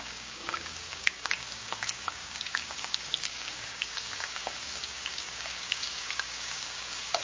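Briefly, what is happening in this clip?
Cut potatoes going into hot rice bran oil (about 360–370 °F) in a cast-iron skillet, frying with a dense crackle of sharp pops over a hiss.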